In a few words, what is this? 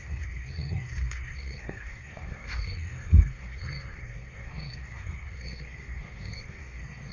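insect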